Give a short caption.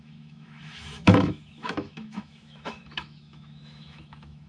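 Plastic buckets, lids and waterer pans knocking and clunking as they are handled and set down.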